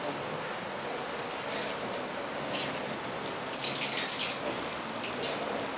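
A crowd of Rufous and Anna's hummingbirds at feeders: high, squeaky chip and chatter calls in short bursts, thickest about three to four seconds in, over a steady bee-like buzz of wings.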